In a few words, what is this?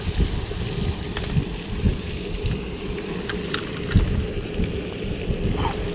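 wind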